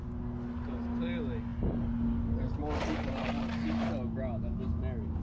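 A motor running steadily with a low hum, under people talking. About halfway through there is a rush of noise lasting about a second.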